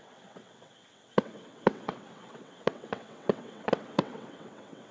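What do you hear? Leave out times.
Frogs calling in a steady, rapidly pulsing chorus.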